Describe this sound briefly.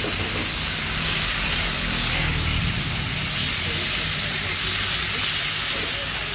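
A corn and bell pepper mixture sizzling as it fries in a non-stick pan, with a silicone spatula scraping and stirring it across the pan. The sizzle is steady throughout.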